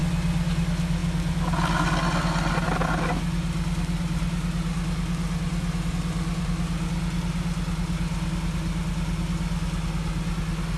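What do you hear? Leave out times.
1955 Chevrolet pickup's engine idling steadily, warming up after a cold start.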